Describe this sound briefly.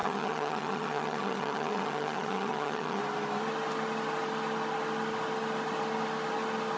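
Steady machine hum with a hiss, like a fan or appliance running, with a faint regular throb underneath.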